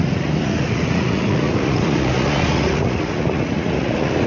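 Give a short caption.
Motorcycle engine running at riding speed, with wind buffeting the microphone.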